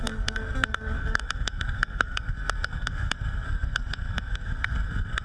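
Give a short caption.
Honda CB500 parallel-twin motorcycle running at highway speed, its engine mostly buried under heavy wind noise on the microphone, with frequent sharp crackles.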